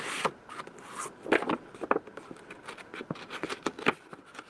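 Sheets of paper and cardstock rustling and scraping as they are handled, with scattered sharp crinkles and clicks.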